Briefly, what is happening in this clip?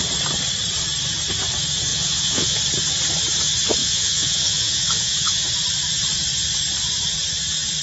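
Steady high-pitched chorus of insects, a continuous shrill drone.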